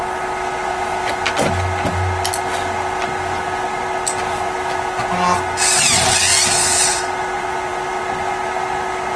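Sony MP-F75W Macintosh floppy drive auto-ejecting a disk: a short motorized whirr of about a second as the disk is pushed out. A few sharp clicks come before it, over a steady electrical hum.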